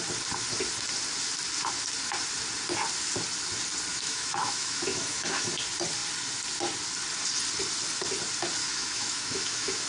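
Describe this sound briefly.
Food sizzling in hot oil in a cooking pan, with frequent clicks and scrapes of a utensil stirring against the pan.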